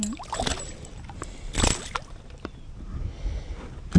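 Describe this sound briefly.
A few sharp knocks and taps inside a small fishing boat as a just-caught small bass is handled.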